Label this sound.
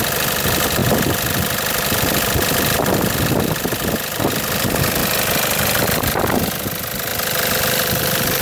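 diesel engine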